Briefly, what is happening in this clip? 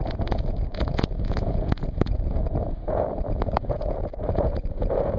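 Gale-force wind buffeting the microphone with a heavy low rumble and frequent crackling pops, over storm surf breaking against a seawall.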